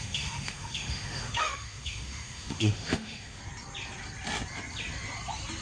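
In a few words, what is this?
coconut splitting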